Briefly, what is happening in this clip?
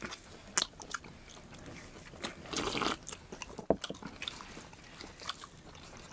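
Close-miked eating sounds: several people chewing and gnawing barbecued meat off the bone, with scattered wet clicks, smacks and crunches at irregular intervals.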